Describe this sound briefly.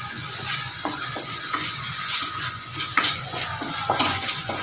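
Chopped garlic sizzling in hot butter and oil in a non-stick pan, a steady hiss with many small crackles, as a wooden spatula stirs it around the pan.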